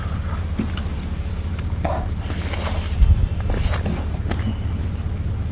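Close-up eating sounds: chewing, wet mouth clicks and a few short hissy bursts as rice and chicken curry are eaten by hand off a banana leaf, over a steady low hum.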